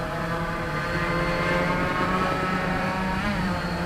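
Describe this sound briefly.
Hoverthings Flip 385 mm quadcopter on 3S with 10x4.5 propellers, its motors and props buzzing in flight.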